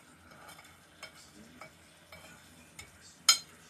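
Metal spoon scraping and clinking against a ceramic plate while stirring a dry seasoning mix, light taps throughout and two sharp clinks near the end. Steaks sizzle faintly in a grill pan underneath.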